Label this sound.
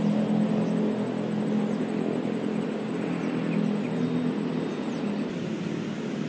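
vehicle engine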